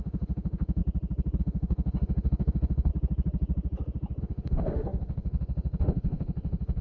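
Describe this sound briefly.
Maxi-scooter engine running steadily at low speed, heard from the rider's seat, with a few short knocks from time to time.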